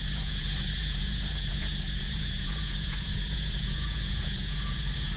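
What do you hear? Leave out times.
Steady, unbroken high-pitched drone of insects, with a steady low hum beneath it and a couple of faint clicks.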